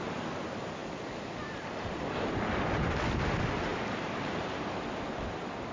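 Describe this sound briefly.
Strong sea waves washing and surging past the boat, with wind buffeting the microphone.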